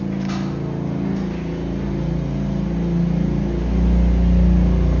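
A steady low engine hum that grows louder about four seconds in. About half a second in there is a brief crackle, likely cardboard tearing as the puppy chews the box.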